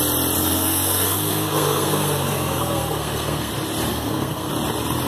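Mini buggy's engine running under way, its note steady with small shifts in pitch as the throttle changes.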